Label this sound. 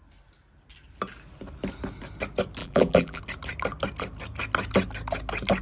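fork whisking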